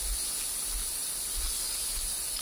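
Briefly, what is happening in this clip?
Wind rush and low, irregular thuds on the microphone of a camera riding a bumpy forest track, with a steady hiss.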